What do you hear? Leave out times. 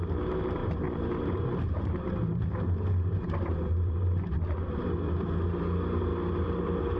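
Jet boat engine running hard at speed.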